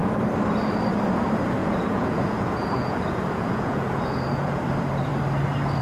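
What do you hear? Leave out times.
Outdoor ambience of a steady low motor hum and traffic-like noise.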